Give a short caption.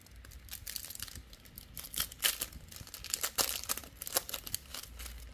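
Plastic booster pack wrapper crinkling and tearing as a trading-card pack is opened.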